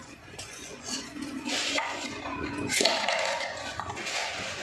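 Rustling and scraping as a baby monkey handles a small paper milk carton and a plastic straw on a tiled floor, with a sharp tap about three seconds in.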